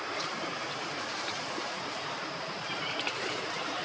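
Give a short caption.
Steady outdoor background hiss, like wind or running water, with a few faint ticks.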